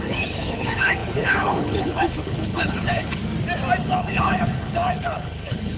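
Voices talking, with the chatter of onlookers, over a steady low rumble.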